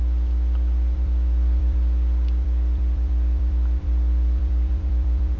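Steady electrical mains hum with a ladder of higher overtones, and a faint tick about two seconds in.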